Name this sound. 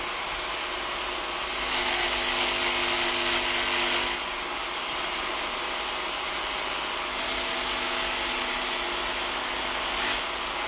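power tool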